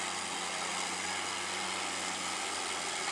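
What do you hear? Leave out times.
John Deere 4230's six-cylinder diesel engine working hard under load while pulling a weight-transfer sled, at steady high revs.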